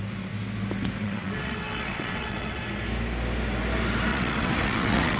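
An engine running steadily with a low hum, getting louder about halfway through.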